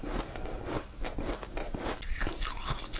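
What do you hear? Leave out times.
Close-miked biting and chewing of a frost-coated bar of hard ice: dense, irregular crunching and crackling as pieces are bitten off and crushed between the teeth.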